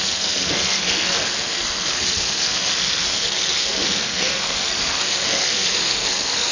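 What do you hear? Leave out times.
Small steam tank locomotive, a Prussian T4, with steam hissing steadily from its open cylinder drain cocks.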